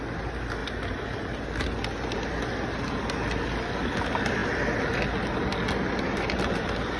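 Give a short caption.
Model intermodal train rolling past on its track.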